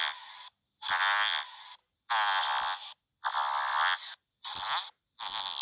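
A person's voice recorded through an iPhone Animoji, making six short, buzzy croaking noises with clean silences between them.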